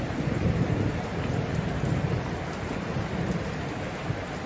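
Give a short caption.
Steady heavy rain, with low thunder rumbling on and off.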